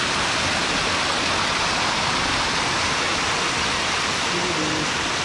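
Small waterfall rushing steadily over and between rock boulders into a rocky stream.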